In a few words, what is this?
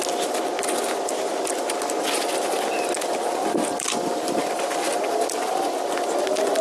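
handling noise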